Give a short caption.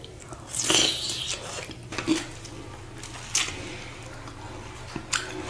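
Close-miked chewing of seafood: soft wet mouth sounds with scattered small crunches and clicks.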